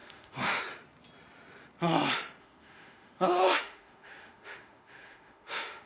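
A man breathing hard: five heavy, gasping breaths about a second and a half apart, some with voice in them. He is winded after a long fight landing a large fish.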